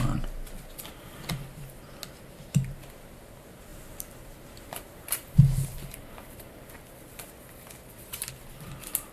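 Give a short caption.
Game cards and pieces being handled on a tabletop: scattered soft clicks and light knocks.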